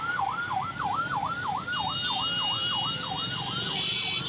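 Vehicle siren in a fast yelp, its pitch sweeping up and down about three to four times a second, over the rumble of slow motorbike and car traffic.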